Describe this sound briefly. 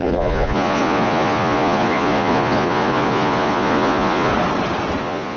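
River water splashing around a hooked fish as it is brought in.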